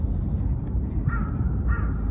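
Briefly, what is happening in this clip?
A crow cawing in short runs of two to four caws, several times over, against a steady low background rumble.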